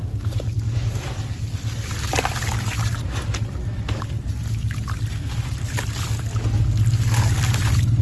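A soaked sand-cement chunk squeezed and rubbed by hands in a basin of muddy water: gritty crunching and crumbling with water sloshing, over a steady low hum.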